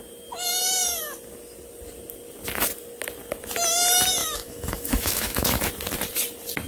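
A white kitten meowing twice, short high cries that fall in pitch, about three seconds apart. After the second meow comes a flurry of sharp clicks and thumps, the loudest sound, as the kitten comes up against the phone.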